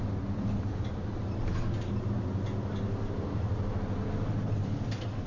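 Inside a city route bus on the move: the engine's steady low hum with tyre noise from the wet road, and a few scattered clicks and rattles from the cabin fittings.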